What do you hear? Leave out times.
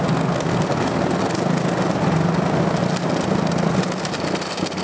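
Battery-powered electric chainsaw running and biting into a flat-screen TV's casing with a loud, grating cut.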